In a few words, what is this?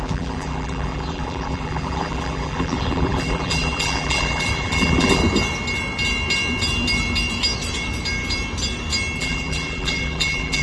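crossing bell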